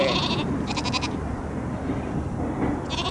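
Lambs bleating: one loud high bleat at the start, then two shorter quavering bleats, one about half a second in and one near the end.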